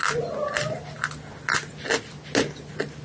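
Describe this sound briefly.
A person biting and chewing pieces of chalk.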